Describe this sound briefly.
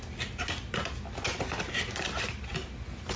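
Cardboard candle box being slid out of its printed paper sleeve: light rustles, scrapes and small taps of card and paper.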